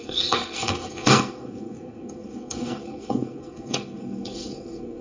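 Tarot cards being shuffled and handled, with a few light card snaps and rustles, the sharpest a little over a second in.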